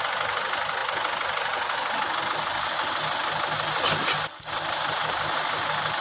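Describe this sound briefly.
An engine idling steadily.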